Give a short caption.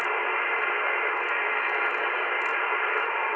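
Shortwave band noise from an AOR AR8600 communications receiver in upper-sideband mode, tuned slowly upward through the 2.2–2.45 MHz range. It is a steady hiss with several faint steady whistles running through it.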